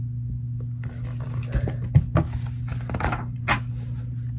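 A few soft rustles and light taps of a hardcover picture book being handled and closed, over a steady low hum.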